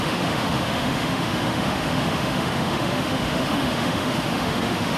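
Fast-flowing river water rushing through rapids, a steady, unbroken rush of noise.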